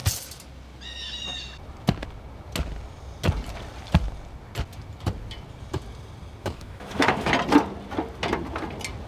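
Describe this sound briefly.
Metal clanks and rattles from an old gas barbecue being handled, its wire cooking grates and steel body knocking together.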